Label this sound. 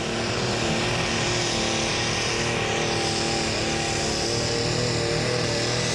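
tractor engine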